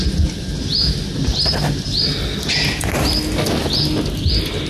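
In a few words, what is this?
bird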